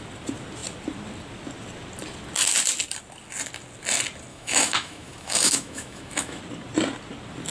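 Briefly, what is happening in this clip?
Metal spoon and fork clinking and scraping on ceramic plates while a man eats noodles and rice, in scattered clicks with a few busier clusters of clatter and short noisy mouth sounds of eating.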